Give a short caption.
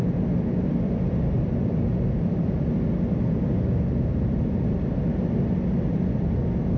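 Steady cabin noise inside an Airbus A320 climbing after takeoff: a constant low hum of the engines and rushing air, unchanging throughout.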